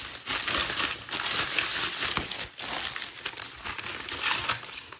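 Packaging crinkling and rustling as a parcel is pulled open and its wrapped contents unfolded by hand, in a run of irregular rustles that eases off near the end.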